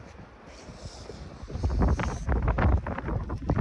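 Wind buffeting a phone's microphone, a low uneven rumble that swells into loud gusts about halfway through.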